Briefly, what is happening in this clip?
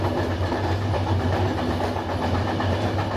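Loco-hauled passenger train running at speed, heard from the rear of the train: a steady rumble of wheels on the rails with a low hum and scattered wheel clicks.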